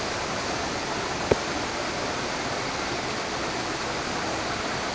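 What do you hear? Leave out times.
Indoor artificial waterfall pouring down rock ledges into a pool, a steady rush of falling water.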